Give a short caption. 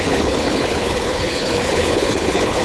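A freight train's tank cars and covered hopper cars rolling past at close range.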